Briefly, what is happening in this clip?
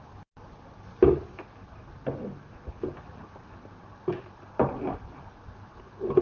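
Plastic bottles and a cup being handled and set down on a wooden table: a series of irregular knocks and taps, about seven in all.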